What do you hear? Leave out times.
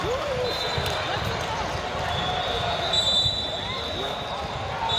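Busy indoor volleyball hall: a steady hubbub of player and spectator voices, with knocks of volleyballs being hit and bouncing, and short high squeaks recurring throughout.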